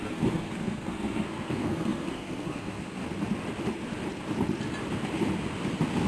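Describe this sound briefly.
Dog sled gliding over snow.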